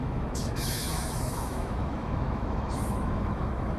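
Steady street-traffic rumble, broken by a sharp hiss of released air from a vehicle's air brakes about half a second in that lasts just over a second, and a shorter hiss about three seconds in.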